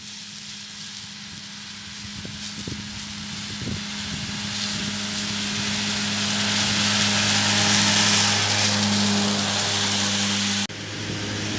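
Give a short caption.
Case Farmall 115U Pro tractor running under load with its Kuhn FC 313 disc mower spinning through grass: a steady deep hum under a rushing wash of noise that swells and fades.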